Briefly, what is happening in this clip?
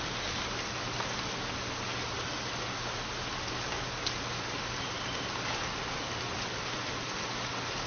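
Steady rain falling, a dense even hiss with a few single drops ticking through it.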